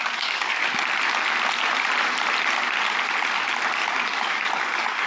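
Audience applauding: dense, steady clapping from a large seated crowd that eases off slightly near the end.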